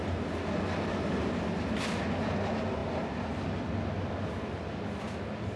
Poznan, Jerzyce, at the office, small larder - scrap metal collectors
a man trampling beverage cans and putting them into a bag. another one approaching with a handful of copper pipes. they exchange a few words and leave.
1 July 2014, 14:44